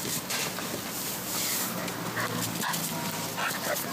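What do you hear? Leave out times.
Young dog's faint whimpers and yips while play-fighting with a cat, with short scuffling clicks of paws on dry dirt.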